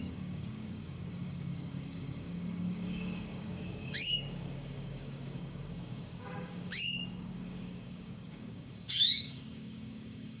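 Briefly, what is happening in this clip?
Female canary giving contact calls to a male.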